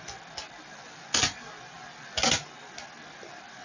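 Two soft clicks from a computer keyboard or mouse button, about a second apart, each a quick pair of ticks like a press and release.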